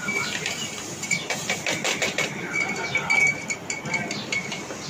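Metal spoon stirring yeast and sugar into warm water in a small glass bowl, with faint, quick clinks of spoon against glass.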